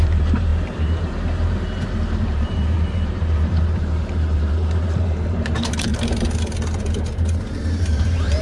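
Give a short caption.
Steady low rumble of the fishing boat's engine idling, with wind noise.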